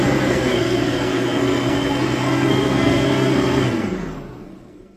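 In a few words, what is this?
vacuum cleaner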